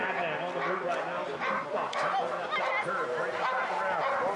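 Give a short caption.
Dogs barking repeatedly amid people's voices.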